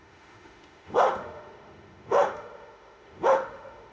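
Young Siberian husky barking three times, about a second apart, at a bear cub it has treed.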